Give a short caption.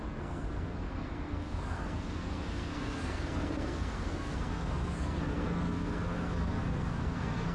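City road traffic: a steady hum of vehicle engines and tyres.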